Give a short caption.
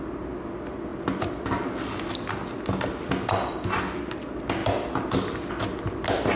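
White slime being stretched, folded and squeezed by hand, giving off scattered sticky pops and crackles.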